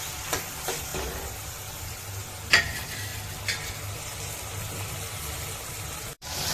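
Ground tomato, garlic, onion and green-chilli masala paste sizzling faintly in oil in an aluminium kadhai on low flame, being cooked down until the oil separates. A few sharp clicks of the metal spatula against the pan, the loudest about two and a half seconds in. After a brief dropout near the end the sizzle returns a little louder.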